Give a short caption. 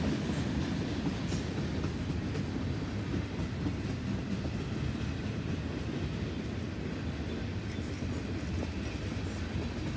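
A long CSX freight train's cars rolling past: tank cars and covered hoppers on steel wheels make a steady rumble with rapid clickety-clack over the track.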